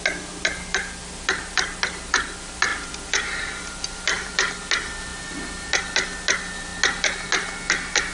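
Pen tapping and clicking against an interactive whiteboard as numbers are handwritten: about twenty sharp, irregular clicks, with short pauses between strokes.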